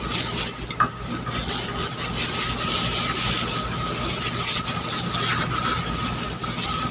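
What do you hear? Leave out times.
Soft, irregular handling sounds of a raw squid being stuffed by hand with chopped tomato, onion and ginger: small taps and rustles over a steady hiss and a faint high hum.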